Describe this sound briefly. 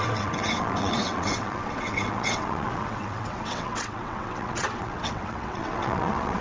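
Steel brick jointing iron scraping and rubbing along the mortar joints of brickwork as the new pointing is tooled: repeated uneven strokes with small clicks of metal on mortar and brick.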